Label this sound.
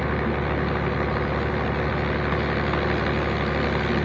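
engine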